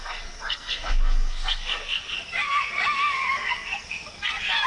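Coyotes yipping and howling: a rapid, overlapping run of short high yips and a few longer wavering, rising-and-falling howls. A low thump sounds about half a second in.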